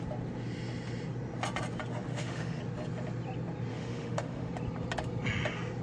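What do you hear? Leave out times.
Small clicks and taps of wires and spade connectors being handled at the terminals of an air conditioner's run capacitor, over a steady low hum.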